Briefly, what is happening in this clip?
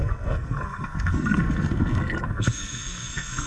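Scuba diver breathing through a regulator underwater.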